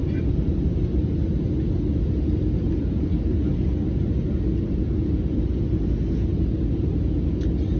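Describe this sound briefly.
Steady low rumble inside a jet airliner's cabin on descent: engine and airflow noise, with a couple of faint clicks.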